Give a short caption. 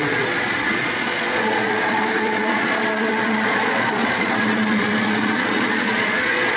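Upright vacuum cleaner running steadily on carpet: an even motor hum and airflow hiss.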